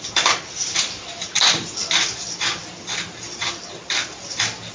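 Hand pepper grinder being twisted, a short gritty crunch with each turn, about two a second.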